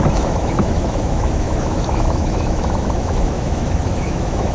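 Water lapping and gurgling against a kayak hull, a steady low wash with a few faint small clicks.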